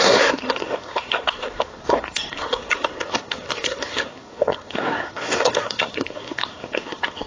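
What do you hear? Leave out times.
Close-miked eating of spicy noodle stew.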